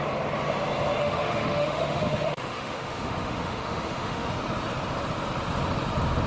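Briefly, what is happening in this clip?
Shantui DH17C2 crawler bulldozer's diesel engine running under load as it pushes dirt, a steady whine over a low rumble.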